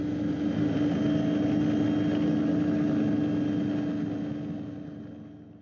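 Steady drone of an aircraft engine with a constant hum, fading out over the last couple of seconds.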